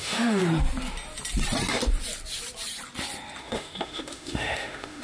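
Crockery and cutlery clinking and clattering as tea and snacks are handled, with a few sharp knocks, the loudest about one and a half and three and a half seconds in.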